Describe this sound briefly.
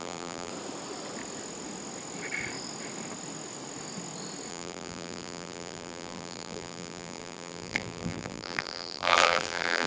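Steady insect chorus in woodland, a constant high-pitched trilling of crickets and other insects.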